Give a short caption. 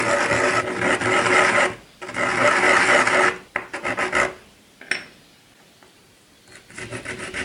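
Thin cedar strips rubbed back and forth by hand on a sheet of medium-grit sandpaper, a quick, even scraping.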